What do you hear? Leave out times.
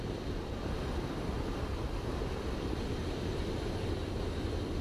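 Wind noise buffeting a helmet-mounted camera's microphone while a motorcycle rides along at road speed, with its engine running underneath.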